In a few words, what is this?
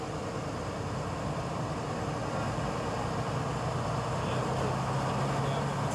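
truck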